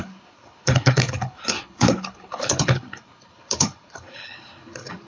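Computer keyboard being typed on: irregular clusters of key clicks that thin out about four seconds in.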